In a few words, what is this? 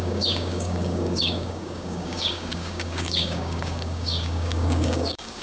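bird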